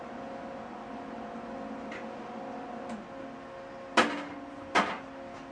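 A steady hum with several fixed tones, like a running motor or appliance, with two sharp knocks a little under a second apart just past the middle.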